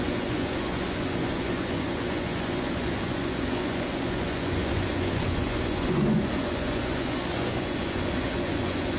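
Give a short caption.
Leadwell V-20iT CNC machining centre milling a brass part: a steady high spindle whine over a dense hiss of cutting.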